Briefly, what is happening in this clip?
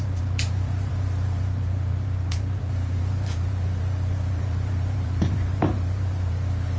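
Steady low hum, with a few soft clicks and crinkles from an elastic bandage being wound over a forearm splint.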